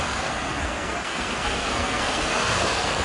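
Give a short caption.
Baltic Sea surf: small waves breaking and washing up a sandy shore, with wind buffeting the microphone.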